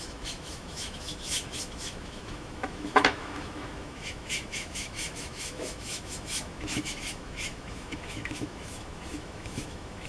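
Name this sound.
paintbrush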